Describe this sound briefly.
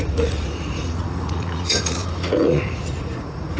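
Scattered small clicks and taps of a hand tool and fingers against the sheet-metal chassis and card guides of a network switch being taken apart, a few sharper knocks among them. A low steady hum runs underneath.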